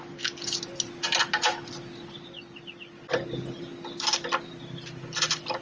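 Metallic clicks and clinks of a ratchet wrench and 13 mm socket being fitted onto and worked on a van's oil pan drain plug, in a few short clusters.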